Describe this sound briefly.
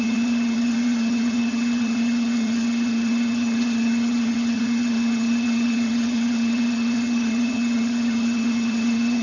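2010 Haas DT-1 CNC vertical machining centre running: a steady, unchanging hum carrying one strong single tone, with a fainter high whine over it.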